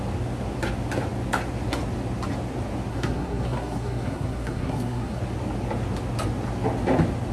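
A metal spoon clinking and scraping against a plate while eating, in sharp irregular clicks, with a louder clatter about six and a half seconds in. A low steady hum runs underneath.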